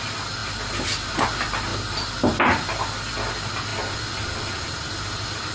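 A few short knocks and clinks of jars and containers being handled on a kitchen counter, the loudest a sharp double knock about two seconds in, over a faint steady hum.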